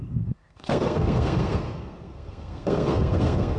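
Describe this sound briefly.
Demolition explosive charges firing in a tower-block implosion.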